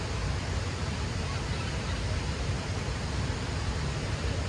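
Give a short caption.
Steady outdoor rushing noise of wind and moving water at a riverbank, with a strong low rumble and no distinct events.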